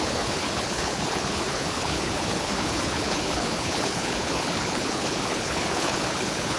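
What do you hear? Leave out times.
Mountain stream water rushing steadily over rocks and small cascades into a pool.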